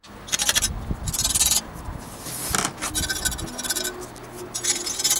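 A pointed steel tool, like a scriber, scratching along sheet metal to mark it, in about five short strokes.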